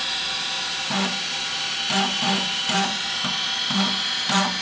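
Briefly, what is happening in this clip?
Kalok Octagon KL-320 MFM hard disk's stepper motor moving the heads during file copying.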